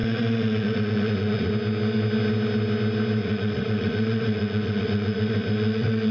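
Quadcopter's electric motors and propellers running steadily in flight, picked up by the camera mounted on the craft: a loud, even buzz of several tones over a hiss of noise. The pitch eases down slightly just after the start.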